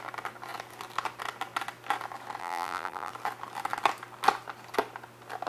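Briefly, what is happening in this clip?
Clear plastic blister pack and card backing of a die-cast toy car being torn open and crinkled, a steady irregular crackling broken by several sharp plastic snaps.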